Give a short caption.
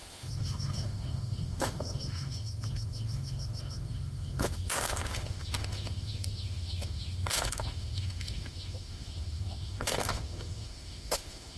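Water sloshing and splashing outdoors.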